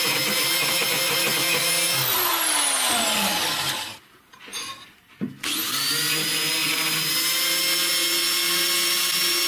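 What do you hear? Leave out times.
Angle grinder rigged as a homemade wood router.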